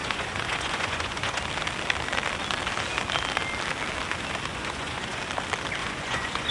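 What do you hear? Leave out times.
Crepe batter sizzling faintly in a small pan on a gas-canister camp stove.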